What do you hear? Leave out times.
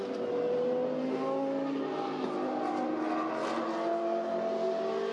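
Formula One car engine running at high revs, its pitch climbing steadily as it accelerates.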